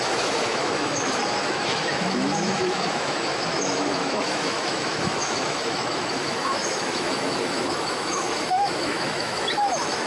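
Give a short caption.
Outdoor forest ambience.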